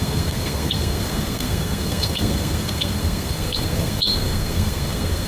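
Chabo bantam chicks peeping softly: a handful of short, high, falling peeps about a second apart, the loudest about four seconds in.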